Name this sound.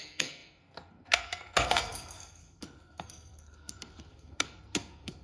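farrier hammer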